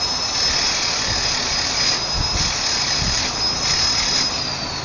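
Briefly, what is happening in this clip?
Electric angle grinder running with a steady high whine.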